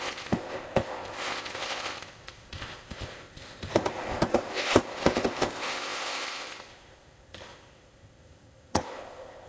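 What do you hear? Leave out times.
Aerial fireworks going off in quick succession.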